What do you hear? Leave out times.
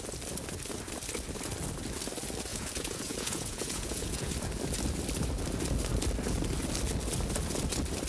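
Low, noisy rumble of a field of harness horses and sulkies coming up behind the mobile starting-gate truck on a wet track, slowly growing louder as they approach.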